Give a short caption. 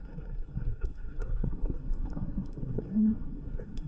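Choppy ocean water sloshing and splashing against a camera at the water's surface, with many sharp splashes.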